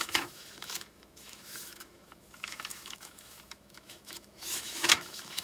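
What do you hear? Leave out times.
Paper pages of a handmade junk journal being turned by hand, rustling in a few short strokes.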